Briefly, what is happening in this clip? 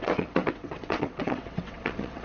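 Raw chicken wings being shaken in breading inside a plastic breader shaker bowl with a snap-on lid.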